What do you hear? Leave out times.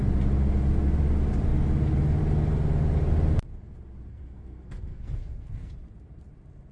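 Motorhome engine and road noise heard inside the cab while driving.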